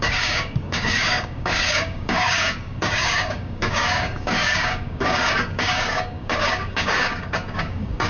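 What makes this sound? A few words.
griddle scraper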